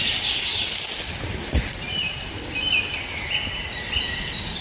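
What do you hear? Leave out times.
Footsteps through dry fallen leaves on a forest floor: irregular rustling and crunching that comes and goes with each step, with a couple of sharper cracks.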